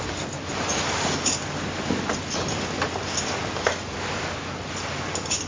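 Scattered light metallic clinks and jingles of bangles, with clothing rustling, as a woman gets up and moves about. The clinks come irregularly and bunch together near the end.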